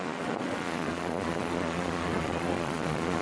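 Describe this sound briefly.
Strong wind buffeting the microphone over the rushing water of a boat's churning wake, steady with gusts.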